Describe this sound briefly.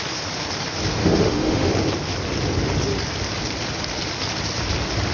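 Steady heavy rain falling on garden plants and waterlogged ground.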